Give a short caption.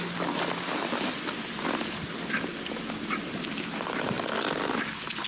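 A horse being ridden through tall pasture grass: a steady run of soft, irregular hoof falls on turf mixed with grass rustling against its legs.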